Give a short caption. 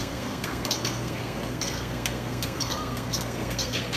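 Metal spatula tapping and scraping on a large iron griddle of frying oyster omelettes: many short clicks and clinks over a steady low hum.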